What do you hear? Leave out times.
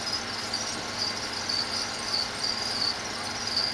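Crickets chirring steadily and continuously in a high pitch, a fast shimmering trill that never stops.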